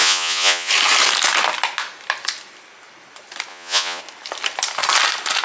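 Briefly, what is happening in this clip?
Plastic food package crinkling and tearing as it is handled and pulled open, in several bursts.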